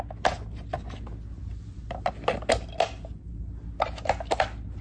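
Sharp plastic clicks and taps from handling the Contixo F19 drone's remote controller, with its battery compartment open, coming in small clusters near the start, from about two to three seconds in, and again about four seconds in.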